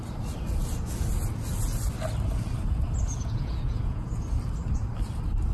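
Outdoor ambience: a few faint bird chirps over a steady low rumble on the microphone, with one brief thump near the end.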